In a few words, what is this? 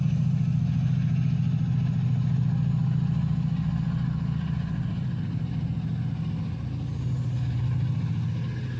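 diesel locomotive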